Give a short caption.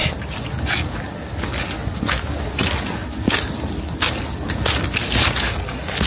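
Footsteps crunching through dry fallen leaves on a woodland floor at a steady walking pace.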